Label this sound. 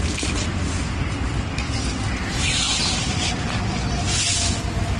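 soil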